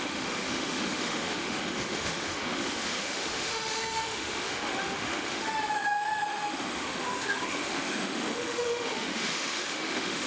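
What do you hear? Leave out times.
Container freight train passing close by, a steady rumble of wagons with the clatter of wheels over rail joints and short, scattered wheel squeals.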